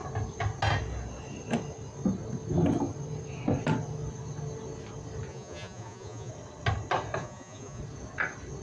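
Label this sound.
pot lid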